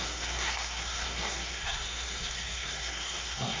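Bathroom sink faucet running steadily, its stream splashing into a basin of soapy water.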